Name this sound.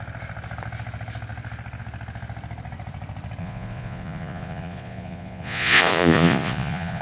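firecracker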